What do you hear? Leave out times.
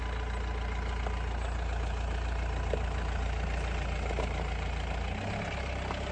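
Mahindra Scorpio's diesel engine running at a low crawl over a loose-stone track, fading in and growing louder as the SUV comes close.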